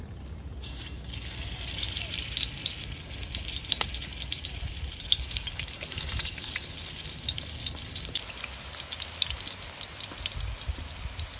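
Peeled eggplant halves sizzling as they are laid into hot oil in a wide metal pan. The sizzle starts about half a second in and carries on with scattered sharp pops and crackles.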